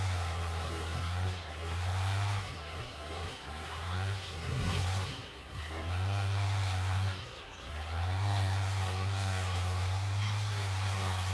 Soundscapes > Nature
24h ambiance pt-09 - 2025 04 16 15h00 - 18H00 Gergueil Greenhouse
Subject : One part out of ten of a 24h MS recording of Gergueil country side. Recorded inside a Greenhouse. Date YMD : Project starting at 20h20 on the 2025 04 15, finishing at 20h37 on the 2025 04 16. Location : Gergueil 21410, Côte-d'Or, Bourgogne-Franche-Comté. Hardware : Zoom H2n MS, Smallrig Magic-arm. At about 1m60 high. Weather : Rainy, mostly all night and day long. Processing : Trimmed added 5.1db in audacity, decoded MS by duplicating side channel and inverting the phase on right side. (No volume adjustment other than the global 5.1db).
2025, 21410, April, Bourgogne-Franche-Comte, Cote-dor, country-side, field-recording, France, Gergueil, green-house, H2N, late-afternoon, Mid-side, MS, plastic, rain, raining, rain-shower, Rural, weather, windless, Zoom-H2N